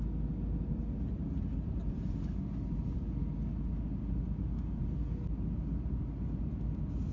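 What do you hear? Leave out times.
Steady low rumble of an Airbus A319 airliner cabin on the ground.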